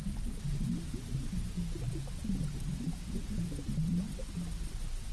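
Underwater ambient sound picked up by a camera on the bottom: low, irregular rumbling and short low tones over a steady deep hum.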